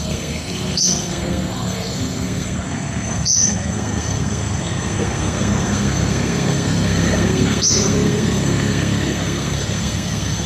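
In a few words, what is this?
bird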